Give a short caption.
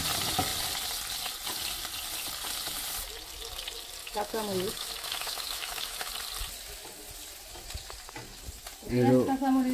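Chopped onions sizzling in hot oil in a kadai as they are stirred and fried.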